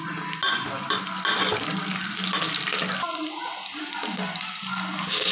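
Sliced onions, whole spices and fresh curry leaves sizzling in hot oil in a steel pot, while a spoon stirs and clinks sharply against the pot a few times in the first half. A low steady hum runs underneath.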